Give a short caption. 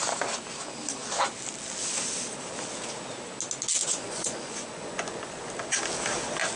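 Hand tools being handled: irregular light clicks and taps of metal screwdrivers against the plastic of a Swivel Sweeper and its tool case.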